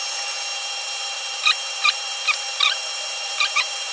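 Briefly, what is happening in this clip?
Metal lathe turning slowly, about 200 RPM, giving a steady whine with several high tones.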